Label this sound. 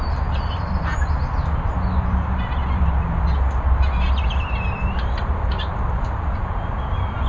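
guinea fowl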